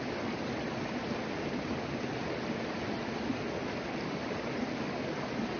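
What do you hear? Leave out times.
Shallow river rapids rushing over rocks close by: a steady, even rush of white water.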